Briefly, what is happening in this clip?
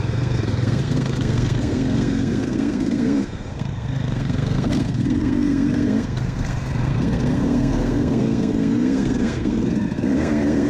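2017 KTM 250 EXC's two-stroke single-cylinder engine, ridden on a dirt trail, revving up and down over and over as the throttle opens and closes, with brief drops in level when the throttle is shut off.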